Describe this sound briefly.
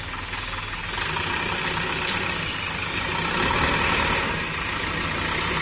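Backhoe loader's diesel engine running steadily with a low rumble as the machine drives across the site.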